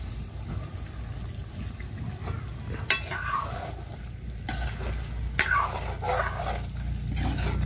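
A long steel ladle stirring and scraping through a fish curry in a karahi, with several scraping strokes from about two and a half seconds in, over the steady sizzle of the curry frying as the fish is braised in its spices.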